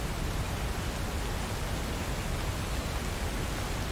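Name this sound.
rain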